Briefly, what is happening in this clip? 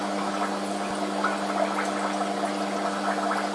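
Aquarium water bubbling steadily from the tank's aeration or filter, over a constant low electric hum from its pump.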